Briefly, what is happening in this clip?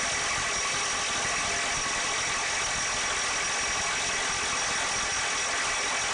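Kobalt KIW 124B-03 24V brushless mid-torque impact wrench hammering steadily at full power in reverse against a nut torqued to 1,100 ft-lbs. The nut never breaks free, so this is the tool at its limit.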